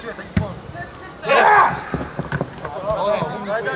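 Football players shouting across an open pitch, with a sharp thud of the ball being kicked about half a second in. Around one and a half seconds in comes one loud, drawn-out yell, the loudest sound here, followed by a few lighter thuds.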